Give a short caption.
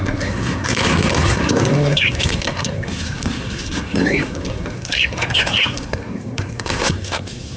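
Budgerigars chirping briefly now and then.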